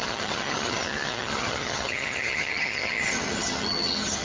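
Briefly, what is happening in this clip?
Woodland birds singing, a mix of short trills and chirps from several birds.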